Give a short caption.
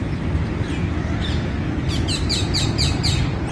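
Parakeets calling.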